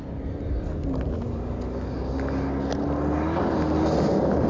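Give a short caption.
Mercedes-AMG G63's twin-turbo V8 pulling along a gravel dirt track.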